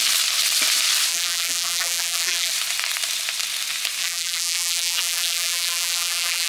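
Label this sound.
frying food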